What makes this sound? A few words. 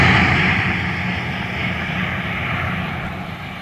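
vehicle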